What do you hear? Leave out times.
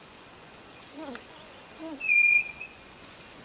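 White-bellied nothura (codorna-do-nordeste) calling.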